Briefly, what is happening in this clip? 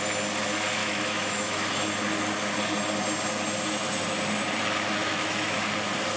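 Eurocopter AS332L1 Super Puma helicopter running on the ground with its rotors turning: the steady whine of its twin Turbomeca Makila turboshaft engines over the rotor noise, with a high whine rising slowly.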